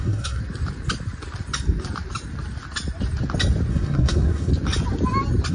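Footsteps on a tiled walkway at an easy walking pace, about three steps every two seconds, sharp clicks over a steady low rumble.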